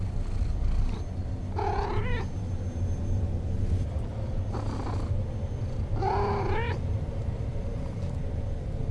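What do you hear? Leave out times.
A domestic cat meowing nervously.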